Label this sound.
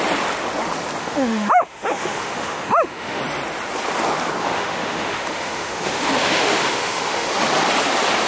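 ocean waves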